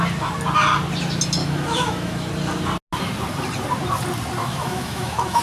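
Chickens clucking, then, after a cut about halfway, hot oil frying cheese-filled potato balls, with a hiss of sizzling coming up near the end.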